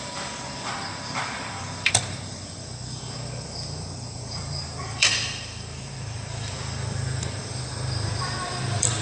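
Sharp clicks from a home-built power amplifier being switched: two close clicks about two seconds in, the loudest click midway as the rocker power switch is pressed, and one more click near the end as the speaker-protection relay engages after its few-second delay. A low hum rises underneath from about three seconds in.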